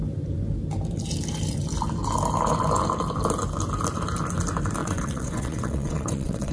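Hot water poured in a steady stream into a mug over a tea bag, starting about a second in, with the sound of the mug filling.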